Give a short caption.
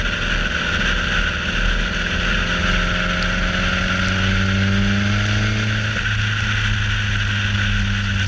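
Turbocharged Subaru flat-four cruising with its 3-inch electric exhaust cutout open, so the exhaust runs nearly unmuffled, over steady wind and tyre noise on the outside-mounted microphone.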